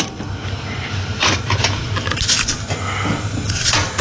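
A power drill's whine stops right at the start, as the last back-panel screw comes out. Then come a few light clicks and handling knocks over a low steady hum.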